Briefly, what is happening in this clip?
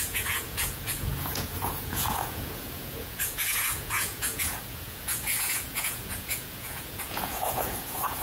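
Green Sharpie felt-tip marker writing on a pad of sticky notes: a run of short, scratchy pen strokes with brief pauses between words.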